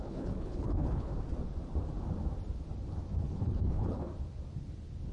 Suburb ambience, light rain, raindrops on concrete, heavy wind, thunders. Recording was made with 3DIO + Sound Devices Mix Pre 10 II.